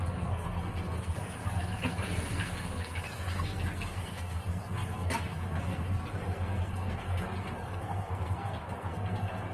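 A fish frying in hot oil in a metal pan: a steady sizzle over a constant low hum. A single metal clink about four and a half seconds in, as the spatula comes into the pan.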